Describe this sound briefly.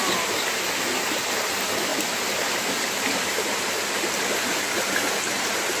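Shallow, rocky mountain stream flowing over stones: a steady rush of running water.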